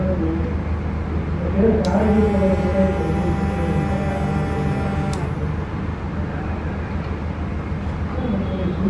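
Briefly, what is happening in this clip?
Small DC mini water pump motor, switched on through a relay, whining steadily in two runs.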